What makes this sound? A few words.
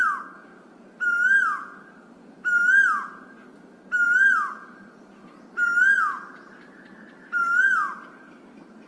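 koel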